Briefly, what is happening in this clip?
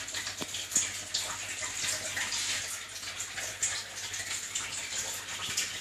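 Steady hiss of running water with small splashy ticks over a steady low hum.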